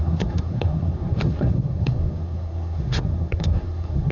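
Irregular light taps of a stylus tip on a tablet's glass screen, about ten sharp clicks spaced unevenly, over a steady low hum.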